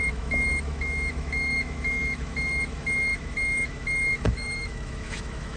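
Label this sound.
car engine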